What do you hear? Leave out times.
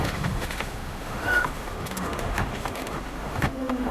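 Patrol car driving on a dirt road, heard from inside the cabin with the windows down: a steady engine and tyre rumble with occasional sharp knocks and rattles.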